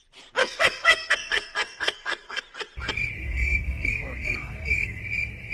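A person giggling in quick, high-pitched bursts. From about two and a half seconds in this gives way to a cricket chirping steadily, about three chirps a second, over a low rumble.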